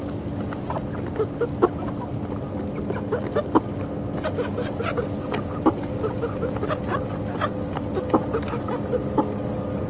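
A flock of 11-week-old young chickens clucking, with many short sharp taps scattered throughout.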